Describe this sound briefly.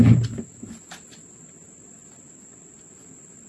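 Screwdriver turning the screws of a Mauser M48 rifle's buttstock sling swivel and buttplate: scattered small clicks, scrapes and taps of metal on metal and wood.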